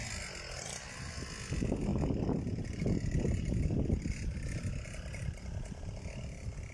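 Petrol string trimmer running, its nylon line cutting wet grass along a fence.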